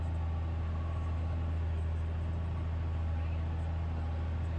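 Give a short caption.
Tractor engine running steadily under load while pulling a multi-furrow plough through the soil, an even, unbroken drone.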